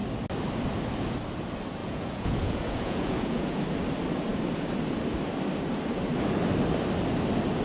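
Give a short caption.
Water rushing steadily over a river weir, a continuous even noise of tumbling white water.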